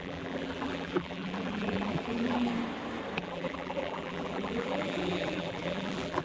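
A white panel van's engine and tyres on a wet road as it drives past close by, the engine note rising and then falling, with a few sharp clicks.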